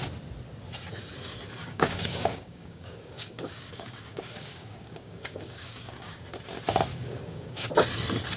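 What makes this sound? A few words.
book pages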